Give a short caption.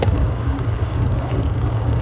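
Riding a Trek Marlin 6 mountain bike: a steady low rumble of wind and tyre noise, with a few sharp clicks.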